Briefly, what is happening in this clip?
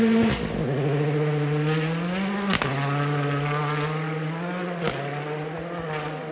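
Ford Fiesta rally car's engine revving hard, its pitch swooping up and down through gear changes and lifts.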